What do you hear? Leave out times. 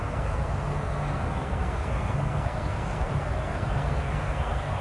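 Airbus A320 jet engines at taxi power heard from a distance, a steady low rumble.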